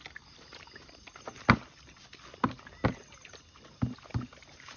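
Hollow thumps of an upturned plastic bucket being knocked to empty out dog food: five sharp knocks spread over a few seconds, the loudest about one and a half seconds in.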